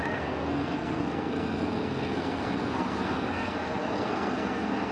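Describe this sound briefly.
Hobby stock race cars running at racing speed around a dirt oval: a steady, loud drone of several engines, rising and falling in pitch as cars go by.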